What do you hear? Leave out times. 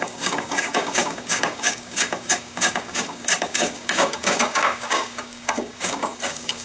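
Screws being tightened by hand with a Phillips screwdriver through the metal seat bracket of an office chair.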